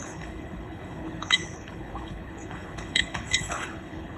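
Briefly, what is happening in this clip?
A few light, scattered clinks of a spoon against a dish as the dogs' food is handled and stirred to cool.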